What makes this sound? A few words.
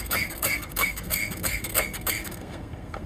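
squeeze bottle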